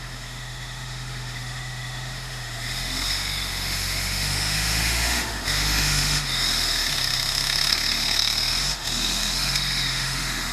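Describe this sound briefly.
Kubota M8540 tractor's diesel engine working as it pushes soil with its front blade, the engine note shifting up and down.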